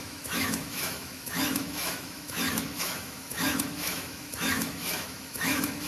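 Automatic tin tie bag pasting machine running, its rotary drum placing tin tie strips onto bags. A mechanical cycle repeats about once a second, each time a low hum with a short noisy swish over it.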